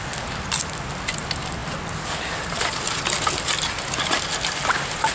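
Dry hardwood kindling sticks clicking and knocking together as they are stacked by hand over a small fire, in scattered light taps, with a sharper knock about half a second in and a quick cluster of knocks near the end.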